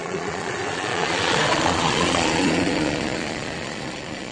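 Škoda Fabia hatchback driving past, its tyre and engine noise swelling as it comes close, about two seconds in, then fading away.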